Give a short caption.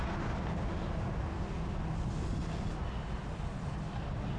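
A motor or engine running steadily with a low, even hum, with a few light clicks over it.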